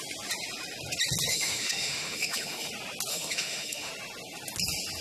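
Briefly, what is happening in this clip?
Badminton rally: faint, sharp racket strikes on the shuttlecock, several times.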